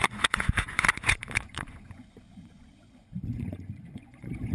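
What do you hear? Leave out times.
Scuba diver breathing through a regulator underwater.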